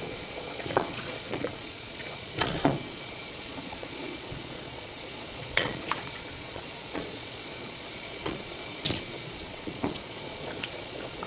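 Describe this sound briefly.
Pot of thick Jamaican red peas soup bubbling at a steady boil, with a few sharper pops and clicks scattered through it.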